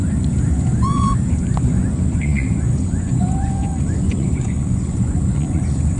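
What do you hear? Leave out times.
Steady low rumbling noise of wind buffeting the microphone, with a faint high whine above it. Two short clear calls cut through.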